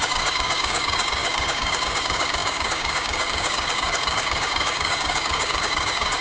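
Electric starter cranking a 1982 Honda Gold Wing Aspencade's flat-four engine over without it firing, for a compression test: a steady whine with an even, rapid pulsing. It stops suddenly near the end.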